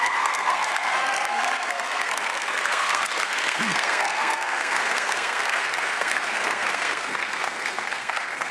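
Audience applauding, with a few shouted cheers in the first few seconds; the clapping dies away near the end.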